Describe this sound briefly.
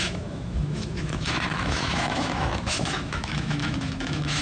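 Pages of a large hardcover book turned by hand: a series of paper swishes and rustles with a few sharp taps and clicks.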